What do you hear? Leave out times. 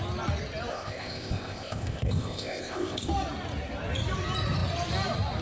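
Basketball game sounds in a large echoing gym: a basketball bouncing on the hardwood court, with indistinct voices and shouts from players and onlookers throughout and a few short high squeaks.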